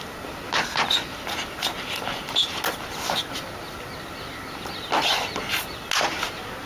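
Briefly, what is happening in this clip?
Irregular sharp slaps and scuffs of a breakdancer's hands and feet striking the ground as he moves through handstands.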